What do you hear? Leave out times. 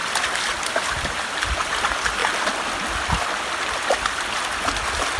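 Shallow rocky creek running steadily, with scattered small splashes and clicks as two dogs wade through the water over the stones, and a few low thumps.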